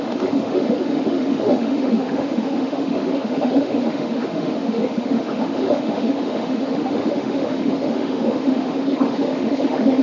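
Steady bubbling and gurgling of water from the aquarium filtration, many small bubble pops over a constant watery rush.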